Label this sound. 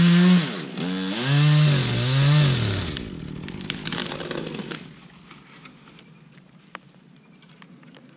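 chainsaw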